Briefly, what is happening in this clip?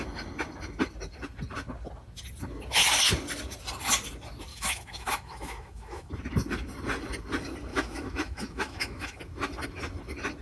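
Close-miked chewing of a soft rolled food, full of wet mouth clicks and smacks.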